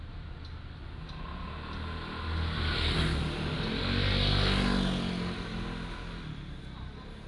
Small street, Traffic sound, Vendors